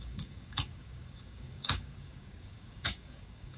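A plastic comb pulled through wig hair: three sharp clicks about a second apart, with a couple of fainter ones before them, over near silence.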